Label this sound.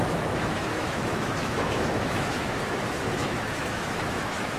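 rain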